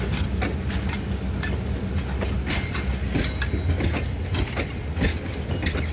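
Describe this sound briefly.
A diesel locomotive's deep rumble as it passes.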